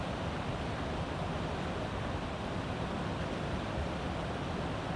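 Fast mountain river rushing over boulders, a steady even whitewater noise. The flow has risen suddenly, which the couple think may be from a sluice gate opened upstream.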